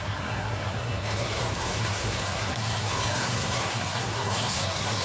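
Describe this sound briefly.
Glass noodles stir-frying in sauce in a pan.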